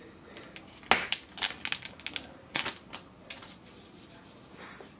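Clear plastic shrink-wrap on a phone box crinkling and tearing as it is peeled off by hand: a quick run of sharp crackles and rustles between about one and three and a half seconds in.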